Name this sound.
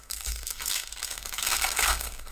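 trading cards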